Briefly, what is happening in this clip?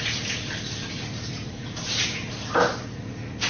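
A small mixing bowl being washed out at the sink.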